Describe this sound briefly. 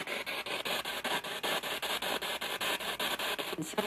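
Spirit box sweeping through radio frequencies.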